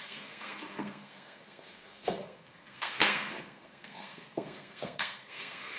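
Slow, uneven steps of a person walking in full-length leg braces: shoes and brace frames knocking and scuffing on a wooden floor, about one knock a second.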